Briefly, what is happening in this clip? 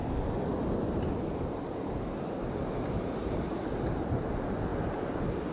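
Surf breaking on the beach, a steady wash of waves swelling now and then, with wind buffeting the microphone.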